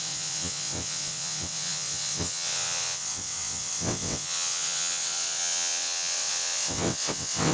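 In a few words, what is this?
angle grinder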